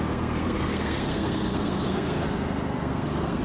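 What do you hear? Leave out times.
Onboard sound of an indoor rental go-kart driven at racing pace: a steady low drive rumble with a faint whine that rises and falls as the kart speeds up and slows for corners.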